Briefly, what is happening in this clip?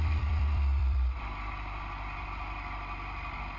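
BMW S1000RR race motorcycle's inline-four engine heard onboard, running steadily.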